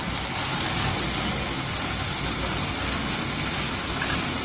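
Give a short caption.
Grated carrots for gajar ka halwa cooking down in a steel karahi with a steady low sizzle, the milk nearly dried off and sugar just added.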